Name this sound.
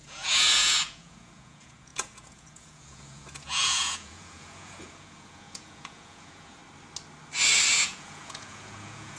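cockatoo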